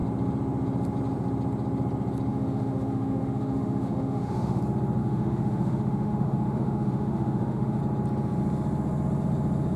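Underfloor diesel engine of a Class 158 diesel multiple unit running steadily while the train is under way, heard from inside the passenger saloon. About halfway through, the engine note shifts and grows slightly louder.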